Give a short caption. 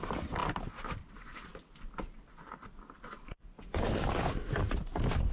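Plastic tarp rustling and crinkling in irregular bursts as it is pushed up against the roof poles and tied off through a grommet.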